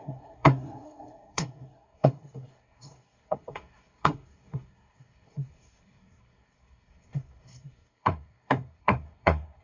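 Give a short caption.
A knife chopping on a wooden board: scattered knocks.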